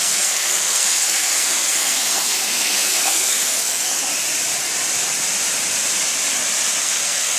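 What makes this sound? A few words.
steam locomotive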